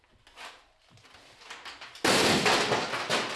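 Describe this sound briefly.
Sheet-steel floor pan clanking and scraping against the car's floor and body as it is fitted into the footwell, in a series of irregular knocks and rattles.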